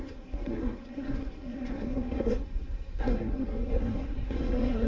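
Mountain bike riding on a dirt trail: wind rushing over the microphone and tyres rumbling, with a short break about three seconds in and growing louder toward the end.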